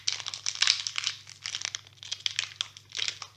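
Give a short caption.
Foil booster-pack wrapper crinkling and tearing as it is opened by hand, in faint, irregular crackles.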